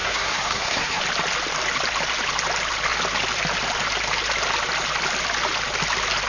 Punnetts Town, UK - Flitterbrook Stream, East Sussex
This small stream is located in a ghyll - a small but deep wooded valley in East Sussex. A public footpath bisects the stream and is crossed by a small bridge. The recorder was placed close to two small drops in the sandstone stream bed. We haven't had much rain recently so the flow was fairly light. There were several Blackbirds 'chinking' nearby. Tascam DR-05 with wind muff.